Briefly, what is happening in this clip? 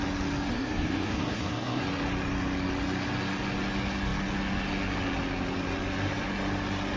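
Heavy farm machinery diesel engine running, its revs falling and rising a few times before holding steady at higher revs for most of the rest.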